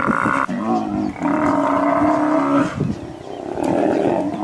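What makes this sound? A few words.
buffalo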